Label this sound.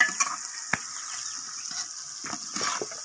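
rooster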